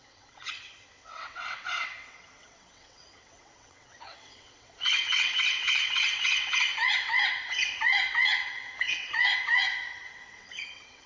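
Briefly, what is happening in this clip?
Bird calls: a few scattered chirps.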